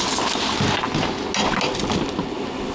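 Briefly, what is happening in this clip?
Paseco fan heater starting up and running.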